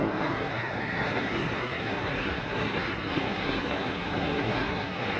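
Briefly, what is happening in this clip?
Steady airflow rushing over the microphone of a paraglider in flight.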